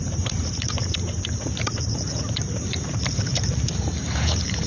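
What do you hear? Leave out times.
Mouth sounds of someone eating roasted duck meat: small wet clicks and smacks of chewing.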